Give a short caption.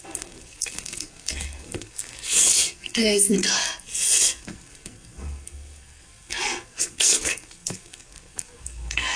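A person eating by hand and chewing food, heard as a long run of short mouth clicks and smacks.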